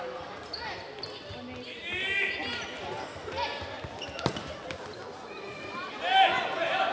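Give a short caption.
Players and spectators shouting and calling out, echoing in a sports hall, with a few sharp thuds of the ball being kicked and bouncing on the wooden floor.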